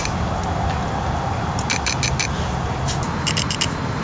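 Light clicks and taps of a small screw and end cap being fitted by hand onto a PENN Fierce II spinning reel's body, coming in a few short clusters, over a steady low hum.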